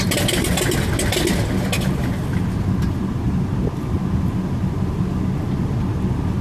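Beechcraft S35 Bonanza's six-cylinder Continental IO-520 engine and propeller running steadily at low power while the plane taxis. A cluster of sharp clicks and knocks comes about half a second in.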